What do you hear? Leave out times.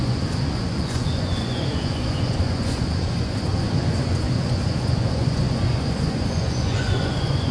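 Insects droning steadily at one high pitch over a low, even background rumble, with a couple of faint short falling chirps and a few soft clicks.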